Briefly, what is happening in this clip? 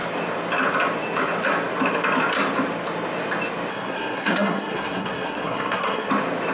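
Sharp clicks and knocks of a wooden bowl being handled in Cole jaws on a woodturning lathe's chuck as it is taken off, over a steady background hum.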